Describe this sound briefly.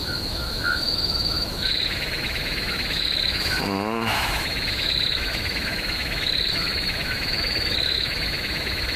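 Night chorus of crickets chirring steadily.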